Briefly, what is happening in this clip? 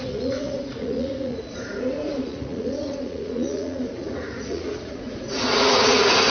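Old German Cropper pouter pigeons, crops inflated, cooing.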